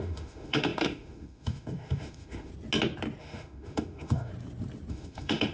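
Taps and clicks on a granite counter as a lump of hot sesame-and-sugar mixture is pressed flat by hand, in three short clusters about a second in, three seconds in and near the end, with a few fainter clicks between.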